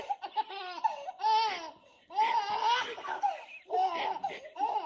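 Baby laughing hard in several high-pitched bursts with short pauses between them.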